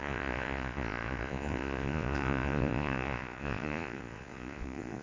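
Airplane passing overhead: a steady engine rumble that slowly fades over the last couple of seconds.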